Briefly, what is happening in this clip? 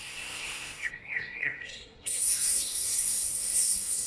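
Steady high-pitched insect chorus, like crickets.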